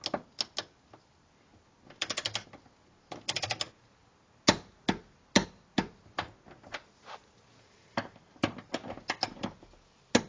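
Click-type torque wrench tightening seat-mount bolts to 27 foot-pounds. There are quick runs of ratchet clicks about one and a half and three seconds in, then scattered single sharp clicks and knocks.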